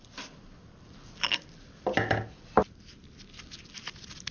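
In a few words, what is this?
drill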